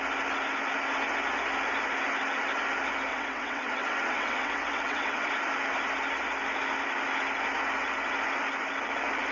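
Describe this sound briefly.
Motorboat engine running steadily, a constant hum under a loud, even rushing noise.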